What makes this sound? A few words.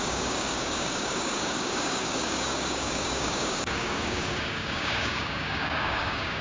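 rain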